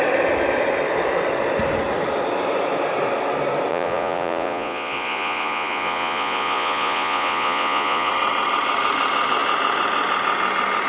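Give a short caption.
Scale RC model trucks running, with a steady engine-like drone from their sound modules.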